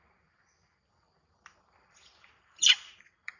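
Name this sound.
animal calls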